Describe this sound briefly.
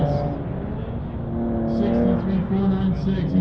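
Car engine running an autocross cone course, revving up and dropping back again and again as it accelerates between cones and lifts or shifts for the turns.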